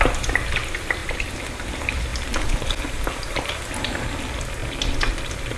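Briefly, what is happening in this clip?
Pieces of pişi dough deep-frying in a pan of hot oil: steady sizzling with many small crackles and pops, while hot oil is spooned over them to make them puff up.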